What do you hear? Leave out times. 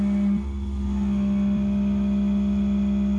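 Skyfire SVM-2 CNC mill milling an aluminium block with flood coolant running.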